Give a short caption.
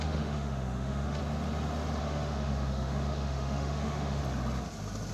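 JCB backhoe loader's diesel engine working under load as the front bucket pushes dirt, its pitch rising and falling over and over as the throttle goes up and down.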